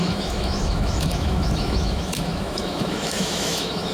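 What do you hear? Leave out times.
Honeybees humming steadily over an open hive.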